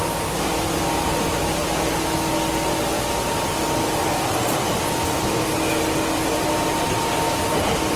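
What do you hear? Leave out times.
Meitetsu 6000 series electric train running along the line, heard from inside the front car: a steady rumble of wheels on rail under a constant hum of motor and gear tones.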